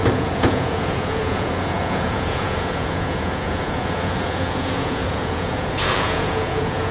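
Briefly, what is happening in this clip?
EXAIR Line Vac air-powered conveyor running, rushing air and plastic pellets rattling through it into the hopper, over a steady low machine hum.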